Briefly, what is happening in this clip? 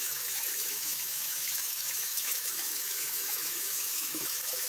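Water running from a bathroom tap into a ceramic sink and splashing over a small die-cast car body being scrubbed with a toothbrush under the stream.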